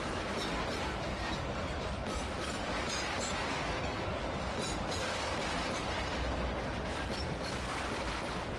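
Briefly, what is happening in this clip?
Covered cement hopper wagons of a freight train rolling past close by: a steady rumble of wheels on rail, with irregular clicks and clacks as the wheels pass over the track.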